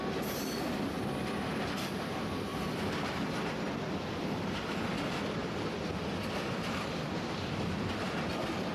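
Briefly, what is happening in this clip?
Freight train wagons rolling past close by: a steady rumble of the train with wheels clacking irregularly over rail joints and the odd squeal from the wheels.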